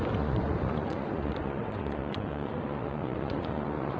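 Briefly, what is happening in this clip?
Steady wind noise on the microphone out on open sea, with water washing around a small outrigger canoe and a few faint light ticks.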